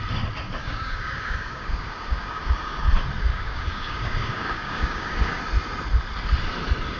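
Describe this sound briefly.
Wind buffeting the microphone in low, rumbling gusts, with the wash of surf breaking on the beach behind it.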